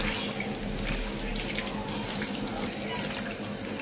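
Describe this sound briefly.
A hand squishing and mixing raw chicken pieces in a yogurt and spice marinade in a steel bowl: faint, wet squelching with many soft ticks.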